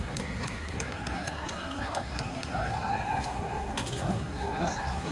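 Young children's voices on a small kiddie hopping tower ride, calling out in long gliding cries, one held steady for about a second near the middle. Underneath are a steady background of crowd noise and scattered sharp clicks.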